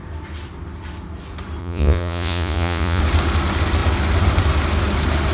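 A glass pan lid set down on a frying pan with a brief clink. Then, about two seconds in, boneless chicken starts to sizzle and simmer steadily in its own released juices, with no water added.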